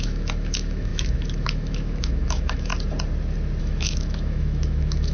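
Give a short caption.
Eurasian tree sparrows pecking mixed seed from shallow plastic trays: small sharp clicks of beaks on the trays and seeds being cracked.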